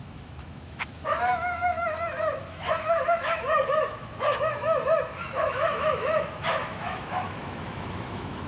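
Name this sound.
dog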